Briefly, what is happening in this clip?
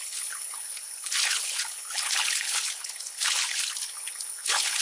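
Water sloshing and trickling in short, irregular splashes.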